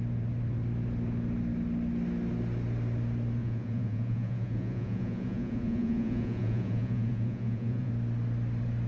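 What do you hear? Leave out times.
Cessna 310's twin piston engines and propellers droning steadily in flight, heard inside the cockpit as an even low hum.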